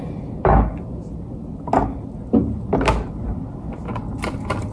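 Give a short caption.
Plastic baby-bottle parts and a formula container being handled and set down on a countertop during bottle preparation. It comes as a series of irregular clicks and knocks.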